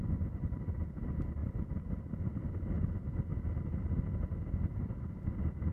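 Steady low rumble of engine and airflow noise from on board the aircraft filming from the air, with a faint steady whine above it.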